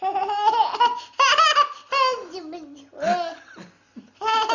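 A toddler babbling and laughing in a high voice, in several giggly bursts of pretend phone chatter without clear words.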